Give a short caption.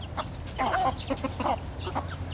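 A flock of chickens clucking as they feed, with short calls from several birds and many sharp clicks of beaks pecking feed off the ground. A steady low hum runs underneath.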